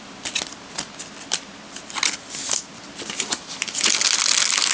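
Clear plastic bag around a stack of trading cards crinkling as it is handled: a few scattered crinkles and clicks, then denser, louder crinkling from about four seconds in.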